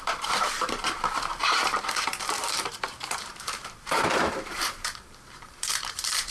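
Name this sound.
card packaging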